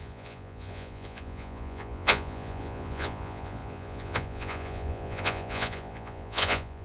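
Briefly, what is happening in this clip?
Hard plastic clicks and clacks as the toner cartridge of an HP LaserJet P1102 laser printer is gripped and pulled out of its bay. The knocks come irregularly.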